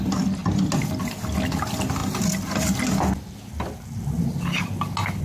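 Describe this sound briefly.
A spoon stirring cornstarch into orange juice and milk in a container.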